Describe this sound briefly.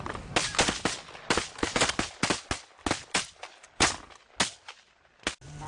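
Geese honking.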